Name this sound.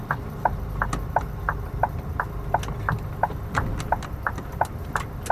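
turn signal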